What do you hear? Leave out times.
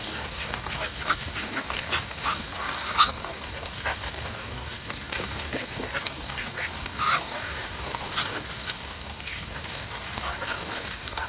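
Geese and ducks calling on and off over a steady background hiss, with a few sharp clicks scattered through.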